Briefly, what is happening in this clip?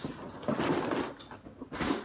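Scattered knocks, scrapes and rustles of a cardboard delivery box being handled and moved, along with bumps from the phone that is filming it.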